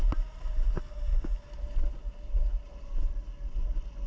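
Wind rumbling and buffeting on the microphone, with a few sharp pops. Under it is the faint, thin whine of the RC catamaran's twin 1900 kV brushless motors running far out on the water, its pitch sinking slowly.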